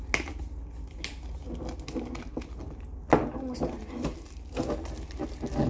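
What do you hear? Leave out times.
Plastic shrink-wrap crinkling and crackling as it is picked and pulled at on a metal Pokémon card tin, with a few sharp clicks.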